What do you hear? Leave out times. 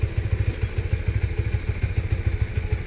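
A small hatchback's engine running as the car pulls away, its hum slowly fading.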